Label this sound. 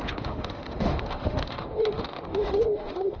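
hound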